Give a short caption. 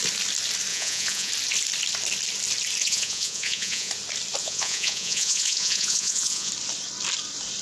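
Handheld shower sprayer at a hair-washing basin running onto hair and splashing into the sink as shampoo lather is rinsed out, with small splashes and wet scalp-rubbing noises over the steady hiss of the water.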